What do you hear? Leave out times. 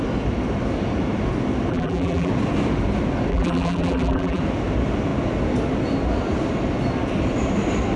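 New York City subway car running from a station into the tunnel, heard from inside the car: a steady rumble of wheels on rails.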